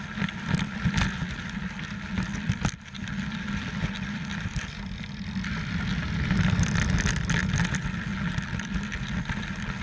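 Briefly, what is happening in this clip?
A 29er mountain bike riding a dirt singletrack: steady rumble of wind and tyres on dirt, with occasional knocks from the bike over bumps.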